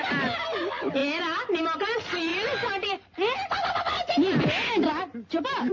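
A man wailing in comic, blubbering cries of "eh, eh, eh", his voice wavering quickly up and down, with other voices overlapping.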